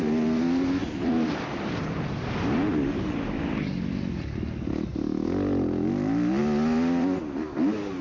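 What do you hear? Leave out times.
Yamaha YZ250F's 250cc single-cylinder four-stroke engine, picked up by a helmet camera, revving up and falling back again and again as the bike is ridden hard around a motocross track.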